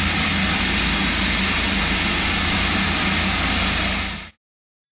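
Cookworks food processor motor running steadily, its blades blending a thick anchovy emulsion. The sound cuts off abruptly about four and a half seconds in.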